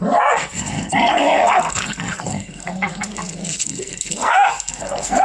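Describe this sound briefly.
A small Patterjack terrier (Patterdale × Jack Russell cross) barking repeatedly in short bursts of one to three barks, with pauses between.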